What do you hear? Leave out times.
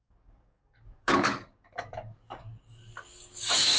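A sharp clank.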